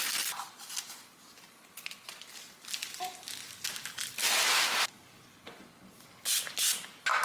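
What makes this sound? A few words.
tissue paper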